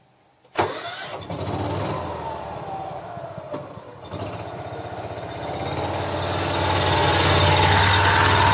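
A John Deere Gator utility vehicle's engine starts suddenly about a second in and runs. It grows steadily louder as the Gator drives up and over, then cuts off abruptly near the end.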